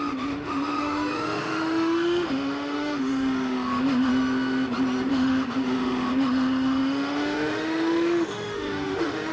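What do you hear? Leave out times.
Porsche 911 GT3 Cup race car's flat-six engine heard onboard at racing speed, its pitch climbing under acceleration and dropping at each gear change and lift, over and over.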